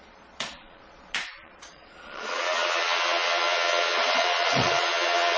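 Two sharp clicks, then the cooling fans of a Silver Fish 28MH Litecoin miner spin up over about half a second as it powers on, settling into a loud, steady rush of air with a faint steady whine.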